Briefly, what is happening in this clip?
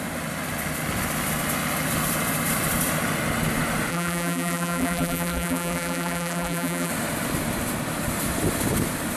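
Yanmar YH850 rice combine harvester running, its engine and machinery making a loud, steady mechanical drone with a few short clacks.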